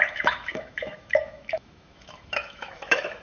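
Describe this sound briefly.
Ice cubes clinking and rattling in a glass as iced coffee is poured and stirred with a straw.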